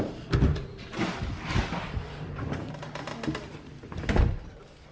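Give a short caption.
Doors opening and shutting and footsteps as someone walks through a house into the garage.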